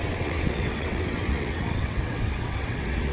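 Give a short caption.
Steady low rumble of vehicle traffic, with a general street hum above it.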